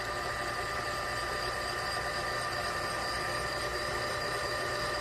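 Winona Van Norman PH6000DA valve-guide machine turning a core drill at about 200 RPM, boring out a worn valve guide in a Mopar 360 cylinder head. A steady machine whine with several held tones over a low hum.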